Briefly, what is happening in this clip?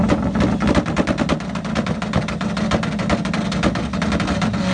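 Car engines at full throttle in a street race, revving up through several gear changes.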